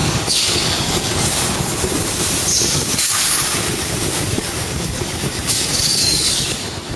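Fully electric extrusion blow molding machine running, with a steady mechanical rumble and bursts of air hiss about every two and a half seconds.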